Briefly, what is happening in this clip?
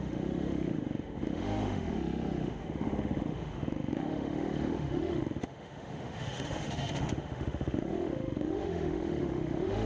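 Enduro dirt bike engine running under changing throttle as the bike picks its way over a rocky stream bed, with rocks clattering under the tyres.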